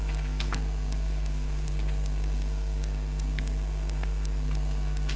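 Steady electrical mains hum with a low buzz and its overtones, picked up by the recording mic. It is dotted with a few faint computer keyboard keystrokes.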